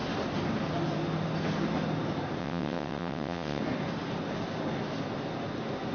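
Mercedes-Benz Citaro C2 city bus engine idling steadily at a standstill, a low even hum over street noise.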